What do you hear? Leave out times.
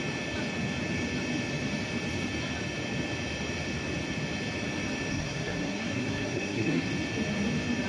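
Double-deck regional push-pull train pulling out past the platform: steady rumble of wheels on rail.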